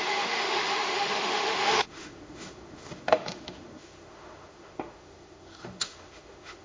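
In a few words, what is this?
blender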